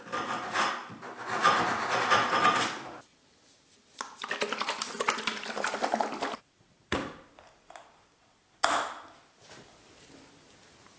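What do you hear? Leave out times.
Hand sanding of a round-wood bottle-opener handle with a strip of sandpaper.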